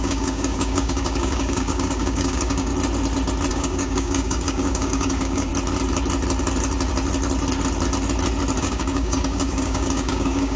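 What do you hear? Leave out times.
NASCAR Cup car's V8 engine idling steadily, a constant deep drone that does not change.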